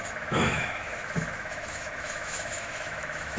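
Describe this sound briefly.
Plastic bag strips rustling and crinkling faintly as they are worked with a metal crochet hook, with a few light clicks, over a steady background hum.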